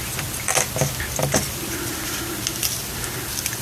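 A few light taps and clicks from plastic drinking-straw pieces being handled and set down on a desk, the sharpest about a second in and a fainter pair near the end.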